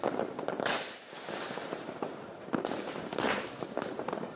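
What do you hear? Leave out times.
Many fireworks and firecrackers going off across a town at once.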